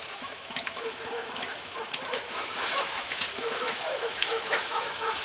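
Light clicks and clinks of a hand tool working on the cast-iron parts of an antique Maytag engine, with distant dogs barking faintly in the background.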